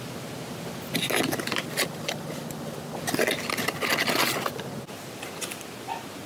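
Firecrackers and their small cardboard box being handled: light clicks and rustles as the paper-tube firecrackers rattle in the box and the lid is folded shut, in two short clusters about a second in and again about three seconds in.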